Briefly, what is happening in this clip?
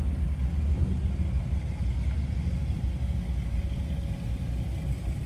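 Vehicle engines running with a low, steady rumble.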